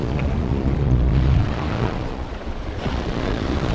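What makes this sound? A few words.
ocean waves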